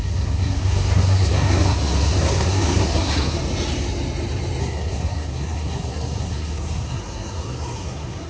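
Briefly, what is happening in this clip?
Train horn sounding a chord in several blasts.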